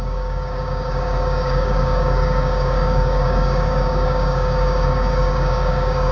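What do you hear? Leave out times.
Motor grader's diesel engine running steadily under load, heard from inside the cab as an even drone with a constant hum.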